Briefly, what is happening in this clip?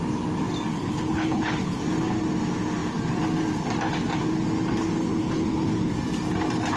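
JCB 3DX backhoe loader's diesel engine running steadily under hydraulic load while the rear bucket digs a trench, with occasional sharp knocks and scrapes of the bucket in the soil.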